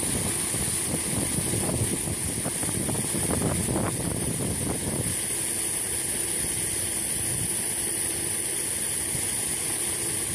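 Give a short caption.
Linn 1.1 kW paddlewheel pond aerator running: its paddles churn and throw water in a steady, loud rushing splash, with a faint steady hum underneath.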